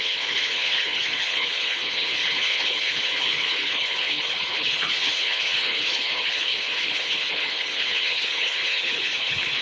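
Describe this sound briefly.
Cauliflower and potatoes frying in oil and spices in a metal degchi.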